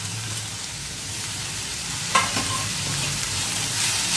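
Sliced onions, grated dry coconut and dried red chillies sizzling in a little oil in a kadai, stirred with a steel spoon while they roast for a masala paste. One metallic clink of the spoon on the pan comes a little over two seconds in, and the sizzle grows slightly louder near the end.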